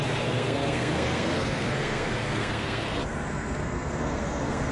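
Steady road traffic noise, dense and continuous, with a low rumble; the higher hiss drops off abruptly about three seconds in.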